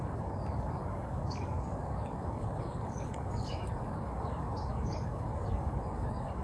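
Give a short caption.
Fox squirrel gnawing an almond: faint, scattered small crunching clicks over a steady low background rumble, with a few faint high chirps.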